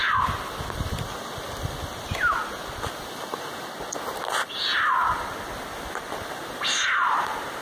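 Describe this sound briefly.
Female cougar calling for a mate.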